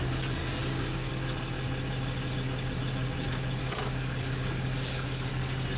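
Kubota BX2680 compact tractor's three-cylinder diesel engine idling steadily, with a couple of short clicks about three and a half seconds in and near the end.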